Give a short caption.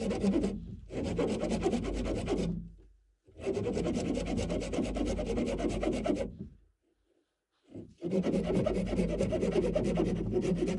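Small hand saw cutting through a hardwood branch, with fast back-and-forth strokes in several runs broken by short pauses.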